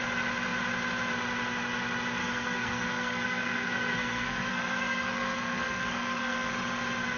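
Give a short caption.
Electric food processor running steadily on low speed, its motor giving a constant whir, as it blends chickpeas into hummus while liquid is added.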